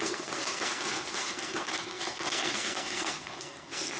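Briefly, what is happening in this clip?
Folded sheets of standard origami paper rustling and crackling as fingers slide module tabs into pockets, a continuous run of small, irregular crinkles and light clicks.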